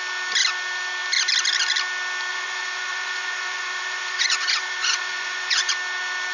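Hand sewing on a mink fur coat: needle and thread drawn through the fur and lining in short scratchy strokes, coming in a few groups with a pause in the middle, over a faint steady hum.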